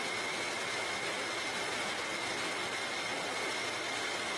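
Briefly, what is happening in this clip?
Bottling-line machinery running steadily: an unbroken loud machine noise with a constant high-pitched whine over a low hum.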